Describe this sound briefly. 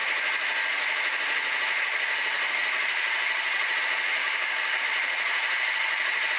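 Benchtop milling machine slitting fins into a D16T aluminium bar with a large disc cutter at low spindle speed.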